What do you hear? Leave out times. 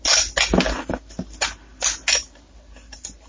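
Plastic action-camera mount parts being handled and fitted together: irregular clicks, knocks and short rubs, with brief pauses between them.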